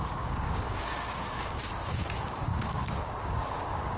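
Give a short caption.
Crackling and rustling of plant stems, leaves and soil being handled as annual flowers are pulled up by hand from a bed.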